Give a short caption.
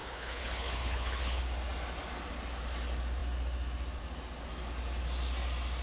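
Cutting torch hissing as it cuts through rusted, seized shock absorber bolts on a semi truck's rear suspension.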